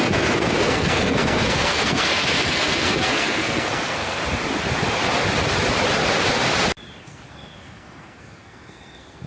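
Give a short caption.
Lake Erie waves washing and breaking on the shore.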